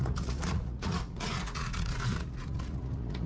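Rotten plywood boat floor and the yellow foam beneath it being torn up by hand: a run of crackles and snaps, with a longer tearing, scraping rasp about half a second in. The soft, rotted wood crumbles as it is pulled away.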